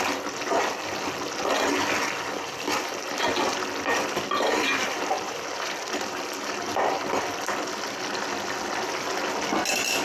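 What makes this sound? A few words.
spoon stirring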